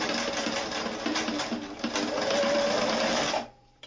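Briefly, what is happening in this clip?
Singer 457 Stylist zigzag sewing machine running as it stitches through layered thick fabric.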